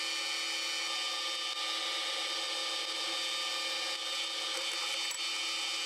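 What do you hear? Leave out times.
Two sharp clacks.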